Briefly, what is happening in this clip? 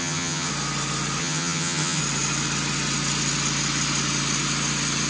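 Wood-Mizer portable band sawmill sawing a cypress log: the mill's engine runs steadily under load as the band blade travels through the wood.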